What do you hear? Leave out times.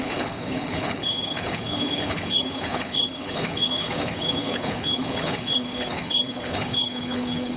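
Two-side-seal plastic bag making machine running: a steady mechanical clatter over a low hum, with repeated clicks from its moving parts.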